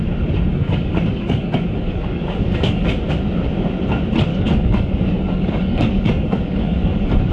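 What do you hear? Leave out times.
A moving train's carriage heard from its open window: a steady rolling rumble with irregular clicks and clatter of the wheels over the track.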